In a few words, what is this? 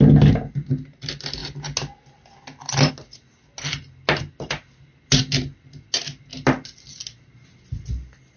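power drill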